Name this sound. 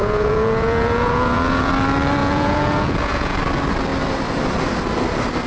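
motorcycle engine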